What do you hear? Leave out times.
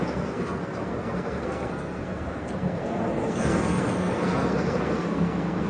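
Street traffic.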